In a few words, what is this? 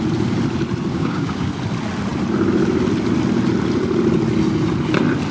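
wind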